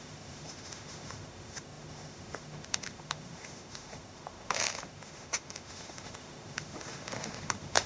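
Crinkles and scattered sharp clicks from a clear plastic bag of cat toys as a cat bites and paws at it, with a short rustle about five seconds in and a louder click near the end as the bag is picked up.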